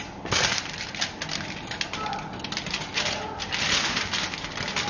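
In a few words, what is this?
aluminium foil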